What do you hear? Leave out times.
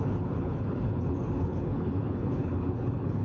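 Steady rumble of road and engine noise inside a moving car's cabin.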